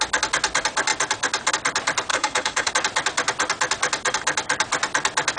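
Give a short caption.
Nordic Ware Micro-Go-Round wind-up microwave turntable ticking rapidly and evenly as its spring-driven clockwork turns the platter.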